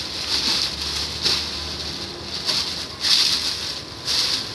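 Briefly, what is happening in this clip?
Foil-lined plastic packaging sheets crinkling and rustling in irregular surges as they are handled and packed into a plastic bag to form a building block.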